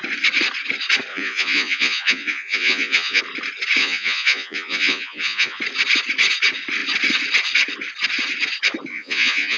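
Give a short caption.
Footsteps crunching on loose ground in a continuous, irregular run of gritty strokes.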